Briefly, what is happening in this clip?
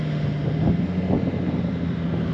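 Honda Ridgeline's V6 engine revving up and down over and over as the truck works its way up a rocky off-road climb, with a few short knocks and scrapes mixed in.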